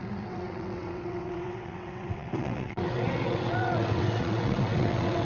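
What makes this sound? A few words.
backhoe engine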